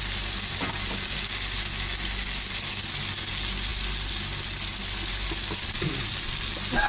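Onion-and-tomato masala sizzling steadily in hot oil in a pan while a metal spoon stirs turmeric powder into it.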